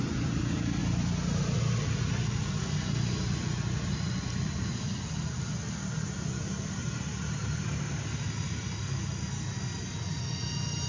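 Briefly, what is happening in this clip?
A steady low rumble with a hiss over it, like distant engine noise.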